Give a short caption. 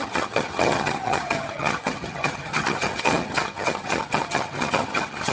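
A whistling firework sounds one long whistle that slowly falls in pitch.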